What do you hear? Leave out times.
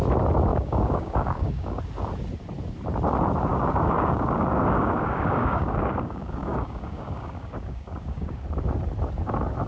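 Gusty wind buffeting the microphone over sea waves washing onto a rocky shore.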